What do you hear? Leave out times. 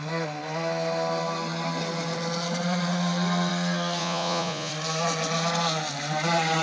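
Electric motor of a T2M Barracuda RC boat converted to brushless, whining at a steady pitch.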